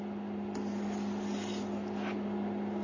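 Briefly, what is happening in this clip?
Metal spoon stirring thick black sticky rice in a nonstick pan, scraping and tapping against the pan now and then.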